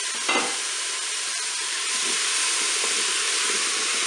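Turkey pieces and frozen onions sizzling and steaming in hot olive oil in a Cookeo multicooker's bowl on its browning setting, a steady hiss with small crackles. A wooden spatula stirs, with one knock about half a second in.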